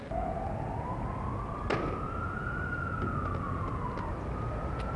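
A siren wailing in one slow rise and fall over a steady low rumble, with a single sharp knock about two seconds in.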